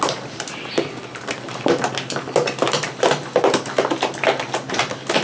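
Thick slime mixture of white glue and shaving foam being stirred by hand in a clear acrylic box: a run of short, irregular wet squelches and clicks as it is worked.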